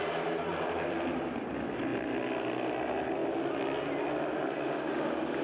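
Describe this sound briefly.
A pack of four speedway bikes racing, their 500cc single-cylinder methanol engines at full throttle.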